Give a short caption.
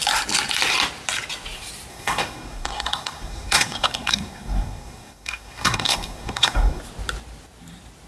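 Sticker-backed paper nail forms being peeled and pressed together by hand.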